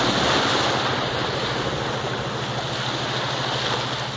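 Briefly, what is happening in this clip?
Small waves washing onto a sandy shore, with wind on the microphone, while a German Shepherd digs in the wet sand.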